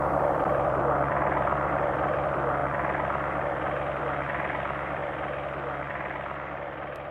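Rushing whitewater of a waterfall, a steady noise that fades out slowly.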